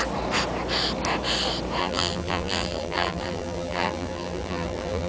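A young baby's short, snuffly breaths and snorts close to the microphone, about a dozen quick irregular puffs, as he holds his head up lying on his front.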